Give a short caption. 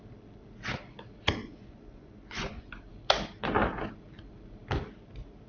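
Oracle cards being drawn from a deck and laid on a table: about eight faint, short clicks and slides of card against card and card against tabletop, spaced irregularly.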